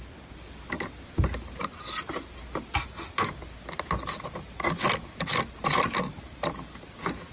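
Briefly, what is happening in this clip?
Small plastic Lego pieces clicking and scraping as a hand handles a custom rocket launcher against a clone trooper minifigure.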